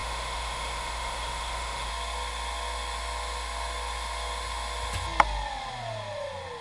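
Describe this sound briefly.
Conner Allegheny CP30104H IDE hard drive spinning with a steady whine.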